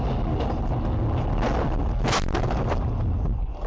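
Car collision recorded from a dashcam on a rain-soaked highway: steady loud road and rain noise, then a hard crash about two seconds in, several sharp bangs and crunches within a second. The noise cuts off suddenly near the end.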